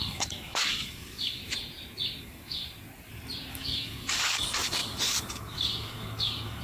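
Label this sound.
bird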